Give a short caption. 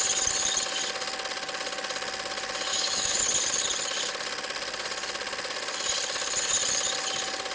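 Film projector running: a steady mechanical clatter over a constant hum tone.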